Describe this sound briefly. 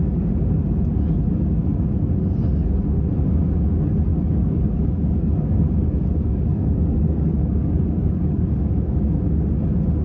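Airbus A320 cabin noise in the climb just after takeoff: the jet engines and rushing air make a loud, steady low rumble, heard from inside the cabin at a window seat.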